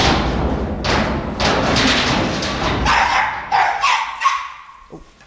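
Terriers barking and yipping in a string of short, sharp bursts, with some thuds among them. The barking stops about four and a half seconds in.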